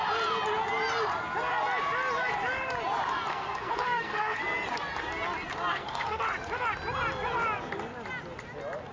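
Spectators and teammates at a track meet shouting and cheering runners on, several voices yelling over each other, easing off somewhat near the end.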